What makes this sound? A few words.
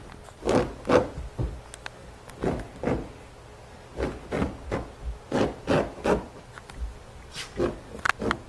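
rubbing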